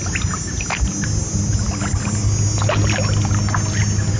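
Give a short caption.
Kayak paddling: paddle strokes dipping and dripping in calm creek water, with a few sharp knocks and clicks scattered through, over a steady high hiss.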